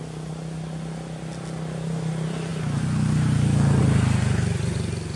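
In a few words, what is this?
vehicle engine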